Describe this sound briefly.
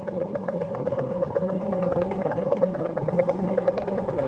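Jones sewing machine, driven by its electric motor, running steadily at a fast even stitch rate as it sews a zigzag stitch.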